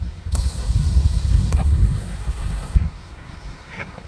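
Wind buffeting the microphone in gusts, with a hiss that starts abruptly about half a second in and cuts off about three seconds in, and two sharp clicks.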